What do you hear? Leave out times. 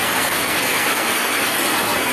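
Heavy rain falling on wet gravel and puddles.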